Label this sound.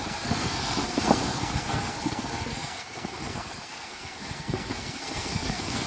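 ocean waves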